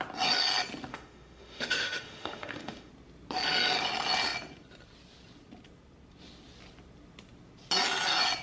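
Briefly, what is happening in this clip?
A chef's knife scraping chopped vegetables and sausage slices off a plastic cutting board onto a foil-lined metal sheet pan. There are a handful of short scrapes with quiet pauses between, each with a light metallic ring as the pieces land on the pan.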